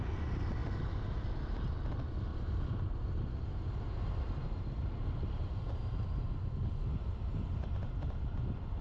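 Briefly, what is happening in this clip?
Steady road traffic and vehicle noise with a heavy low rumble.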